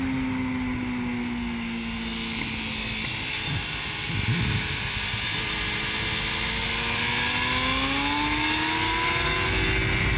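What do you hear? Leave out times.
Suzuki SV650's V-twin engine on the move at track speed.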